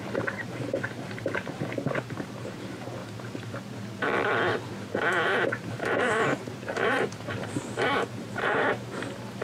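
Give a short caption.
Newborn Bull Pei puppies nursing.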